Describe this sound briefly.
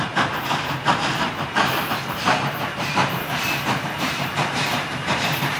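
Train hauled by an ALCO 0-6-0 steam locomotive, running by and growing steadily louder: steam hissing and dense clicking of wheels over the rails.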